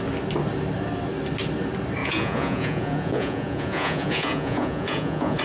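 Sharp clicks from the starter circuit of a 2001 Polaris Sportsman 500 H.O., a few at first and then about three or four a second near the end, with the engine not cranking: a sign of an electrical fault in the starting system.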